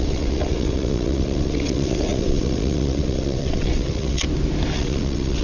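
Electric bow-mount trolling motor on a fishing boat running steadily with a low, even hum. A single sharp click comes about four seconds in.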